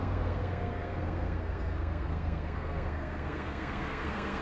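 Road traffic noise: a steady low engine rumble with a broad hiss of tyres on the road.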